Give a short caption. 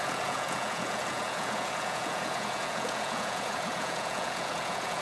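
Yamaha 15 hp two-stroke twin outboard idling steadily with its cowl on, its leg in a test barrel of water. It idles pretty smooth, a sign that the freshly tuned ignition timing and carburettor settings have it running in its sweet spot.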